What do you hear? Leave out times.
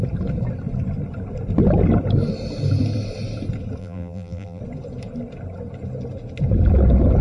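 A diver's breathing heard underwater.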